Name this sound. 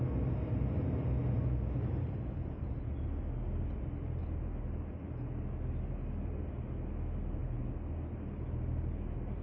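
engine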